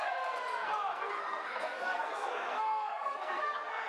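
Ringside crowd at a boxing bout: many voices talking and calling out over one another at once, loud and continuous.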